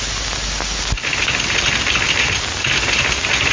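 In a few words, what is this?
typewriter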